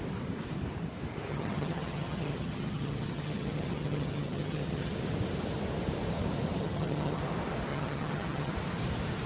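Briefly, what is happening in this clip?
Ocean surf breaking, mixed with wind rumbling on the microphone as a steady noise.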